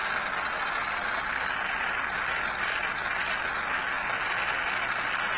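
Jeweller's torch flame hissing steadily and faintly as it heats an Argentium silver box clasp for fusing.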